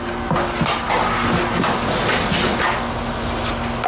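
Drywall taping knife working wet joint compound: a string of short scrapes and clicks as the blade is wiped on the mud pan and drawn across the wall seam, over a faint steady hum.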